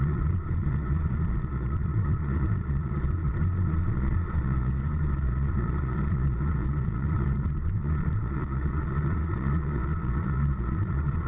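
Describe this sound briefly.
Steady rush of wind buffeting a bike-mounted action camera's microphone at road-riding speed, with the hum of the road bike's tyres on tarmac.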